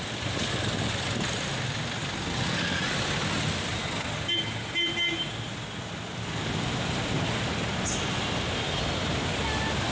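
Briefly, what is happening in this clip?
Busy city street traffic: a steady wash of cars, vans, motorcycles and buses passing close by, with a few short horn toots.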